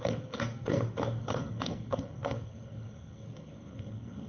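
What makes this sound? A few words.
batter mixing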